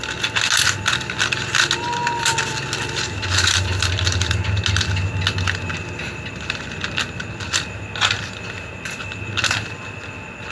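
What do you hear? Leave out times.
Flat plastic strapping strips crackling and clicking as they are bent, slid and pushed through a hand weave, with sharp irregular clicks.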